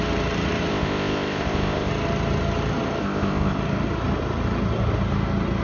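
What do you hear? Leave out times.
Small aluminium boat's outboard motor running at a steady speed, a steady hum with several held tones.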